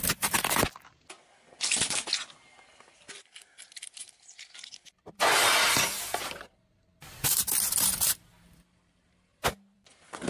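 A car tyre rolling over and crushing small objects: several separate bursts of crunching and cracking, with a sharp snap near the end.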